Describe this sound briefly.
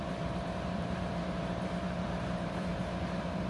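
Bombardier Flexity light-rail car heard from inside the passenger cabin.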